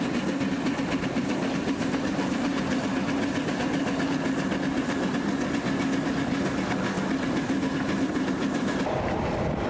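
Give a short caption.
Narrow-gauge Px48 steam locomotive under way, heard from its front end: a loud, steady running noise of the engine working and the wheels on the rails.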